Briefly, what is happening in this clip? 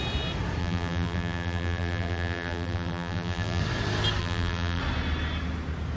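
Busy road traffic: motorbikes and cars running past.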